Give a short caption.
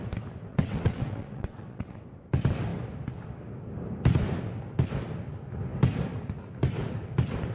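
Aerial fireworks launching from the ground at close range.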